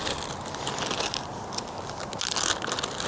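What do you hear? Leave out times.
Plastic zip-top bag crinkling as chopsticks pick slices of raw ribeye out of it.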